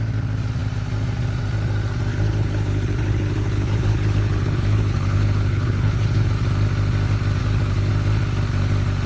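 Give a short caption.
Suzuki GSX-S1000's inline-four engine idling steadily, holding an even pitch with no revs.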